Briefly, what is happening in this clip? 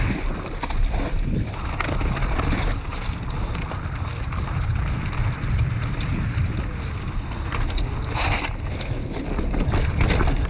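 Mountain bike riding fast down a dirt singletrack: wind rushing over the action camera's microphone, knobby tyres rolling over dirt, and the bike clattering and rattling over bumps and roots.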